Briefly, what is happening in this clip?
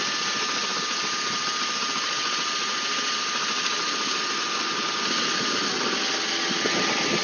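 Pressure washer jet spraying against a masonry wall: a steady hiss of water with the washer's pump running underneath.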